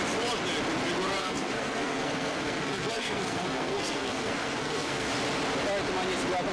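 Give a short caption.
Loud, steady machine-shop din with a CNC lathe running, turning a long steel shaft. Indistinct voices mix into the noise.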